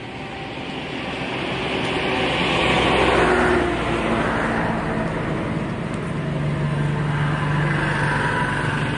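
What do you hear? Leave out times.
Motor vehicle engines running and passing.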